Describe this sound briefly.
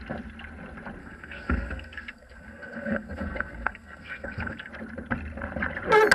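Water rushing and slapping against the hull of a Sprint 15 catamaran under sail, heard through a camera mounted on the hull, with many irregular slaps.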